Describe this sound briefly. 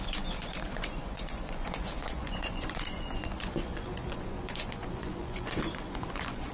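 Clear plastic wrappers of individually wrapped sweets and their plastic bag crinkling and crackling as they are handled.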